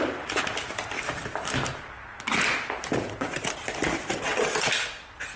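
A cardboard box being torn open by hand, with irregular tearing, scraping and paper crinkling.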